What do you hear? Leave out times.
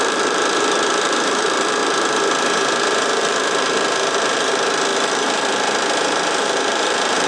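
Home-movie film projector running steadily, an even mechanical whir that does not change.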